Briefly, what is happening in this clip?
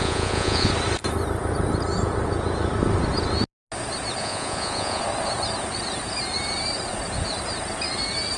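Boeing 737 freighter's jet engines running at taxi power, a steady low rumble.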